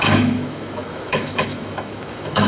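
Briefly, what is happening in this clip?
Scattered metal clicks and knocks as a removed brake caliper is handled and hung from the coil spring on a wire brake caliper hanger.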